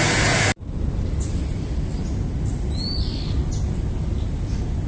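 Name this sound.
birds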